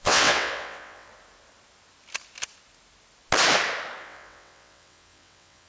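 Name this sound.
shotgun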